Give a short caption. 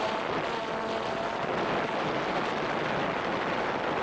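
DJI Phantom 4 quadcopter's propellers and motors running in flight, heard close up from just beneath the drone as a steady hum of several tones, mixed with a dense rush of wind on the microphone.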